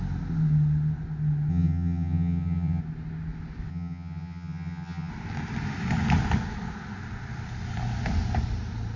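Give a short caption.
Cars driving through a street intersection one after another.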